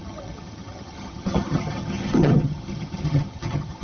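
A single loud thud a little past halfway, with softer knocks and rustling just before and after it.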